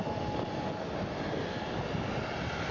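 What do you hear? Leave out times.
Airbus A350-900 airliner's Rolls-Royce Trent XWB jet engines running steadily as it comes in to land, a continuous noise with a faint whine in it.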